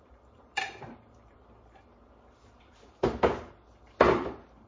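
Kitchenware clattering: a short ringing clink about a second in, then three louder knocks near the end.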